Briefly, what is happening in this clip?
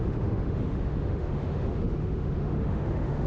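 Small boat's outboard motor running steadily under way, a low engine hum mixed with wind buffeting the microphone.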